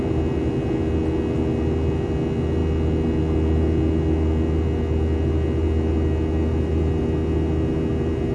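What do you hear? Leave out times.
Boeing 737-800's CFM56-7B turbofan engines during the climb, heard inside the cabin from a window seat by the engine. It is a steady, loud drone: a low rumble with several steady hum tones layered over it.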